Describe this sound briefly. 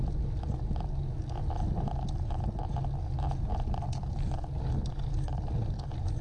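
Wind buffeting a moving camera's microphone as a rough low rumble, with small clicks and rattles scattered through it, as from a bicycle riding over rough ground.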